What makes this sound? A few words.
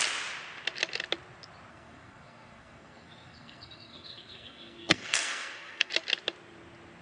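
rifle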